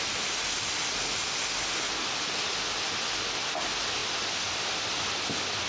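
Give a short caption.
Aerosol lubricant spray hissing steadily onto a suspension bolt and trailing-arm bushing.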